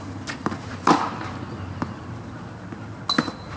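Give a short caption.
Tennis balls struck by racquets in a baseline rally.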